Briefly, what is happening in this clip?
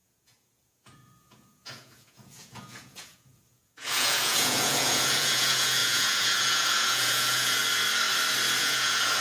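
A handheld power tool cutting through the old exhaust hangers under the truck.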